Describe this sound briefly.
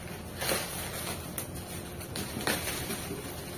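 Clear plastic wrapping rustling and crinkling as it is pulled off a new cooking pan, in several short spells of crackle.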